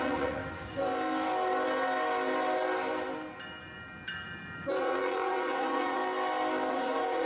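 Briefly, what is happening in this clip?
Diesel locomotive horn on an approaching freight train sounding a series of about six long blasts, with a couple of short toots among the last ones: a grade-crossing warning. After the horn stops, the train's rumble and the clicking of its wheels on rail joints grow louder as it nears.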